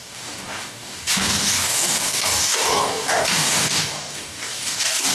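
Metal knocks and scraping as sheet-metal wall panels and their steel floor channel are worked into place. A sharp knock comes about a second in, and irregular clatters and scrapes follow.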